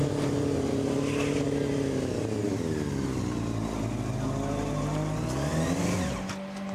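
Sport motorcycle engine running close by as the bike rides up and slows: its pitch falls, then rises again in a rev about five and a half seconds in, and the sound drops away near the end.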